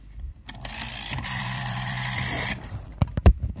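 Handling noise as the recording device is gripped and picked up: a steady rubbing whirr for about two seconds, then a quick run of small knocks and clicks near the end.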